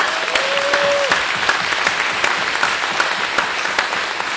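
Audience applauding steadily, with one brief held call from someone in the crowd about half a second in.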